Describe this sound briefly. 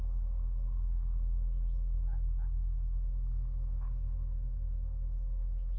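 A steady low drone with a faint higher tone held above it, and a few short scattered chirps over the top.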